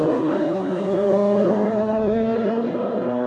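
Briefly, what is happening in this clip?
Venturi 400 Trophy's 2,975 cc twin-turbo V6 racing engine under hard throttle as the car passes, its note rising through the revs and stepping down between gears.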